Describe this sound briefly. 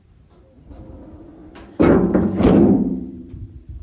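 A Ferrari 86RS vineyard tractor's engine running.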